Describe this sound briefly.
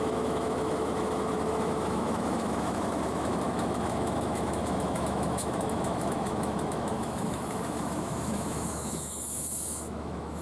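LNER Class 43 HST diesel power car pulling out and passing close by, its engine building up as it moves off.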